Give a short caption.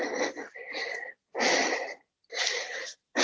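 A woman breathing hard while exercising.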